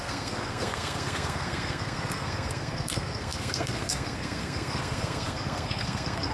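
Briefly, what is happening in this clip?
Forest ambience with a steady, high insect trill that pulses faintly, broken by a few scattered sharp clicks.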